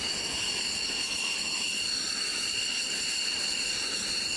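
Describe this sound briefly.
The turbofan jet engine of a Northrop Grumman X-47B running at low power on a carrier deck: a steady high-pitched whine over a rush of exhaust noise.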